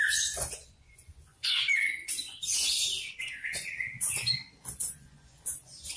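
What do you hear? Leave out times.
Male common ioras calling back and forth.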